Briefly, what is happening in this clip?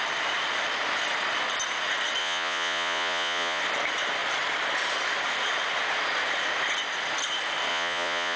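Automatic beer bottle washing machine running.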